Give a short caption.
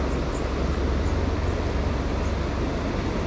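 Steady wind buffeting the camera microphone as a low rumble, over the rush of a flowing river, with a couple of faint clicks.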